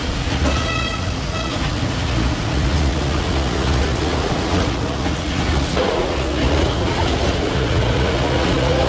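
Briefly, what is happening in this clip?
Bus engine running and road noise heard from inside a moving bus, the engine's low drone shifting in pitch a few times as it speeds up and slows.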